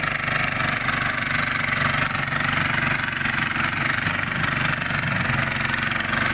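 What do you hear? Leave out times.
Small engine of a walk-behind floating tiller running steadily as it is worked through a muddy rice paddy.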